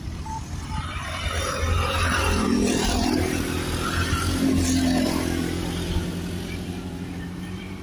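Road traffic passing close by: a motorcycle swells up and goes past about two to three seconds in, and a second vehicle follows about two seconds later, then the noise fades away.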